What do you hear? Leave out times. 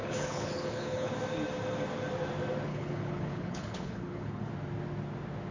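A Hong Kong MTR Kwun Tong Line metro train standing at an underground platform, its on-board equipment humming steadily.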